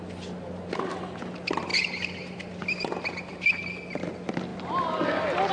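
Tennis ball struck back and forth in a short rally on a hard court: a few sharp racket hits roughly a second apart, with high squeaks from shoes on the court in between.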